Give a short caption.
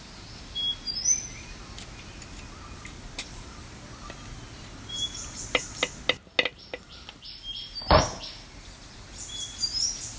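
Small birds chirping and trilling over and over in short, high calls.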